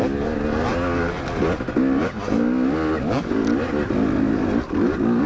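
KTM 250 two-stroke dirt bike engine being ridden, revving up and down repeatedly with short bursts of throttle.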